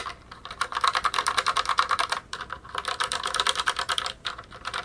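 RAPOO MT500 mechanical keyboard with red linear switches being typed on rapidly: fast runs of light key clacks broken by a few short pauses.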